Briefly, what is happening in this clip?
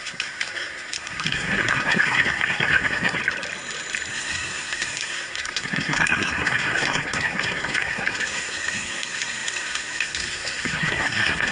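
Scuba diver breathing through a regulator underwater.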